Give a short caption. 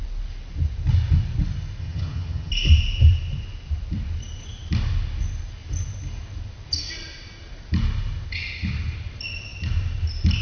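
A basketball being dribbled on a hardwood gym floor, with repeated thuds, mixed with short high squeaks of sneakers on the floor, echoing in a large gym.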